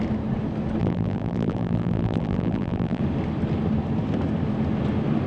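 Steady road and engine noise inside a moving car on a snowy, slushy street, a continuous rumble with a constant low hum. It cuts off abruptly near the end.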